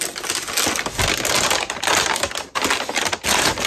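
Paper bag rustling and crinkling as it is handled and opened, a dense rapid crackle with two short breaks.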